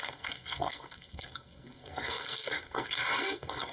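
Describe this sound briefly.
Close-miked eating of seafood: wet, sticky chewing with a dense run of small clicks and crackles, and a couple of brief louder wet, hissy stretches.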